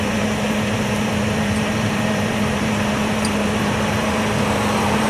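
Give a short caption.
Boeing 787-8's twin Rolls-Royce Trent 1000 turbofans at take-off power as the airliner accelerates down the runway: a steady jet rumble.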